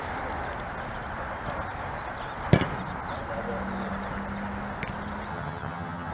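A single sharp thud of a football being struck, about three seconds in, over steady open-air background noise. A faint low hum sets in a little after it.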